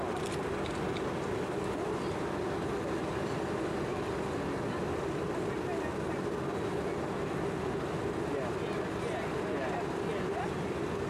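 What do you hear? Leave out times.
Steady hum of ship machinery, heard on an open deck, with faint indistinct voices now and then.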